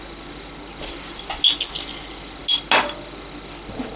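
A few light clicks and taps of small objects being handled and set down on a tabletop, in two small clusters, the sharpest near three seconds in.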